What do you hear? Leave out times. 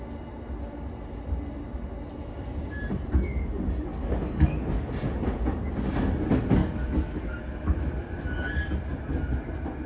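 Interior of a JR E233-series electric commuter train running and slowing into a station.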